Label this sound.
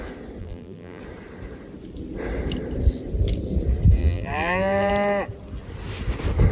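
cow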